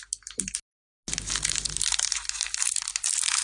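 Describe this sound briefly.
A small plastic storage box snapping open, with a few sharp clicks.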